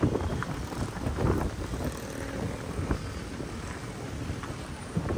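Outdoor street ambience: a steady low rumble of wind buffeting the microphone, mixed with passing traffic noise.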